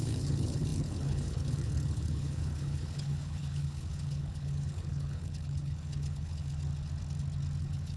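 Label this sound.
aircraft engine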